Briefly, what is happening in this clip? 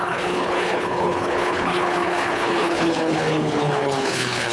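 A propeller-driven aerobatic plane's engine droning loudly as it flies past.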